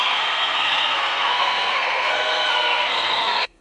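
Audience applauding, with cheering voices mixed in; the applause cuts off suddenly near the end.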